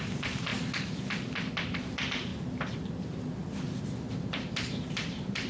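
Chalk writing on a blackboard: a quick, irregular run of sharp taps and short scratches, with a brief pause a little past the middle.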